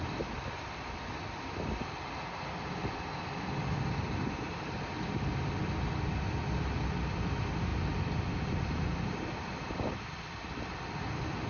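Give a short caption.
KiHa 183 series diesel railcar standing with its engines idling: a steady low rumble with faint steady whines above it, partly from a unit taken for the onboard generator.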